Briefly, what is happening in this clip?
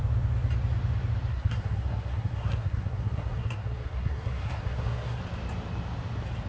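A vehicle engine idling, a steady low hum that grows gradually fainter.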